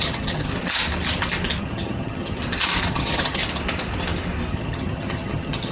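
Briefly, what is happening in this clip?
Foil wrapper of a 2020 Panini Obsidian football card pack crinkling and tearing as it is opened by hand.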